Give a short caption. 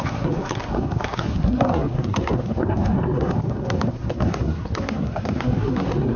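Event horse's hoofbeats galloping on turf across a cross-country course, a fast, unbroken run of strides, heard from the rider's helmet-camera microphone.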